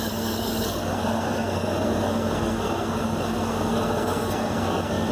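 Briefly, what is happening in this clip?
Omniturn CNC lathe running its cycle, with a steady hum from the spindle and machine.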